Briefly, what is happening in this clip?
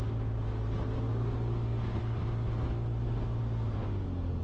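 Side-by-side UTV engine running hard while driving over sand dunes.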